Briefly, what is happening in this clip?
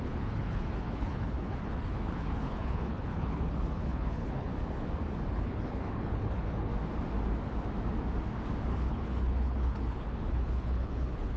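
Steady city street traffic noise: road vehicles running by, with a deep rumble that swells and eases.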